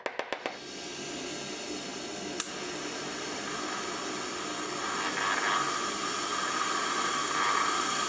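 A quick run of light hammer taps on a steel plug being driven into a hole in a steel plate, then a TIG welding arc on steel plate hissing steadily for the rest of the time and cutting off suddenly at the end.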